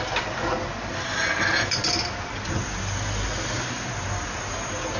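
Metal ladle stirring milk in a metal pot, scraping and clinking against the pot's side, with the loudest knocks about two seconds in.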